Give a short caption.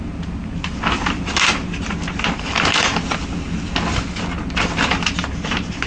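Plastic packaging crinkling and rustling as it is handled, including a plastic courier bag being moved. There are a few sharp knocks.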